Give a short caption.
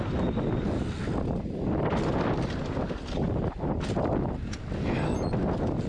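Wind buffeting the microphone of a mountain bike rider descending a dirt trail at speed, over the rumble of knobby tyres on packed dirt and small knocks and rattles from the bike.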